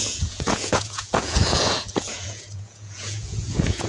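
Footsteps crunching through snow and brush, an uneven run of steps with a few sharper clicks among them.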